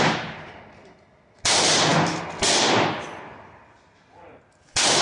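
Hi-Point handgun firing four shots, unevenly spaced: one right at the start, two close together about one and a half seconds in, and one more near the end. Each loud crack trails off in a long echo under the range roof.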